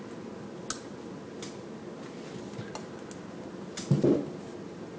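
Workbench handling noises: a sharp click about half a second in, then a few dull knocks and rustles near the end as tools are picked up off the cloth-covered bench.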